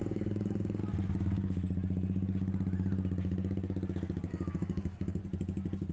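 Steady drone of a small engine running at a constant speed. Near the end, a referee's whistle blows once, briefly.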